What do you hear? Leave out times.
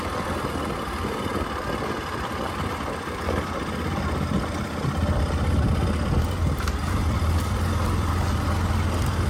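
Motor vehicle driving along a rough dirt road: continuous engine rumble and ride noise.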